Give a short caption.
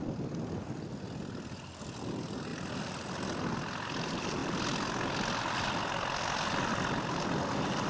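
Two Class 31 diesel locomotives, with English Electric V12 engines, working a train past at close range.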